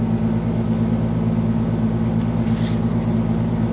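Steady low mechanical hum made of several held low tones, unchanging; a faint brief rustle about three seconds in.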